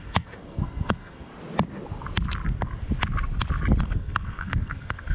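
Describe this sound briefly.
Geological hammer striking a hard pyritic nodule again and again to split it: over a dozen sharp, irregular knocks of rock on steel. Wind rumbles on the microphone underneath.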